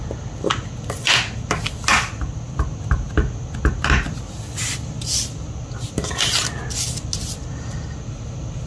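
Hands handling paper-crafting supplies on a tabletop: light rustles and scattered clicks and taps of cardstock, tools and a clear stamp on its acrylic block being set up for stamping. The sharpest taps come about one, two and four seconds in.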